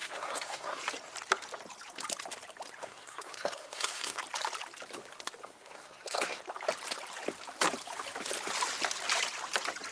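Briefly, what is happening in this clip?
Water sloshing and splashing against a kayak's hull, with a hooked sea bass thrashing at the surface beside it in irregular splashes.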